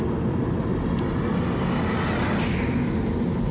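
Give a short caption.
A 2014 Mini Cooper S (2.0-litre turbo petrol, F56) driving past.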